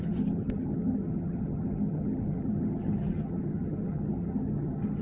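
Steady low hum and rumble of background room noise, with no distinct events.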